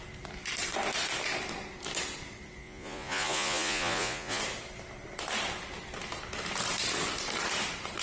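Plastic snack packet crinkling and rustling in someone's hands, in irregular bursts of a second or so.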